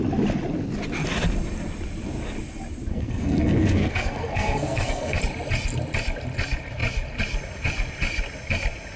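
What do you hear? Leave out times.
Scuba regulator breathing heard underwater.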